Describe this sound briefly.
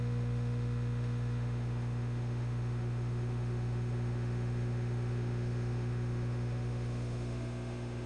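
Steady electric hum of a deep water culture hydroponic rig's pumps: an aquarium-type air pump feeding air stones and a water pump running continuously.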